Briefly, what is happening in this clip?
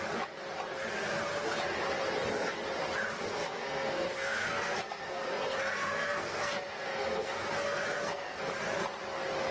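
Vacuum cleaner motor running, a steady whine that wavers slightly over a rushing noise.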